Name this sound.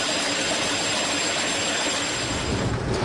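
trawler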